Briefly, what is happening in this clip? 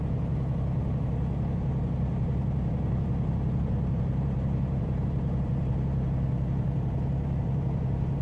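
Truck engine droning steadily at highway speed, heard from inside the cab with tyre and road noise.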